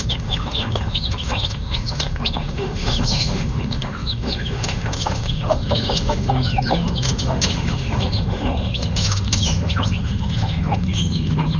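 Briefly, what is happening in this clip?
A group of baby chicks peeping continuously, many short, high, falling cheeps overlapping one another, with occasional sharp clicks.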